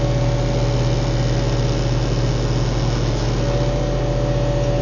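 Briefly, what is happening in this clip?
Spectra watermaker running on a boat, a steady machinery hum with a steady higher tone over it, during the first run after a new membrane was fitted. Output is only about 3 gallons an hour, which the owner thinks may come from the Clark pump.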